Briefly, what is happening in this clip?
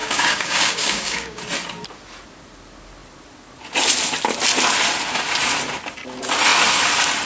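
Crunchy baked oat granola clusters crackling and crunching as a hand rummages through and breaks them on a parchment-lined baking tray, in a series of bursts with short pauses between; the crunch is the sign of granola baked to a dark, super-crispy finish.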